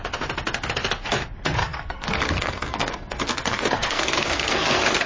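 Long chain of dominoes toppling, a fast run of small clicks as each one strikes the next, with two brief breaks, growing into a dense continuous clatter near the end as a large field of dominoes goes down.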